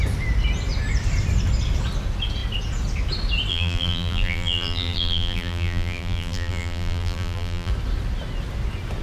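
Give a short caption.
Guinea pigs chewing crisp water spinach stems: scattered runs of small, fast crunching clicks, over a steady low background rumble.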